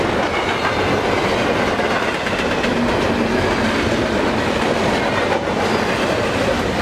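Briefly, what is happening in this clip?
Canadian Pacific freight train passing at speed, led by an AC4400CW locomotive. The locomotive's horn sounds as it approaches.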